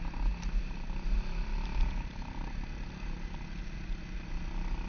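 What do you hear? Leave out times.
Dirt bike engine running as it rides a dirt trail close behind an ATV, whose engine can also be heard ahead. The revs rise and fall several times as the rider throttles up.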